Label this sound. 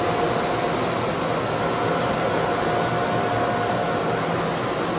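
CNC router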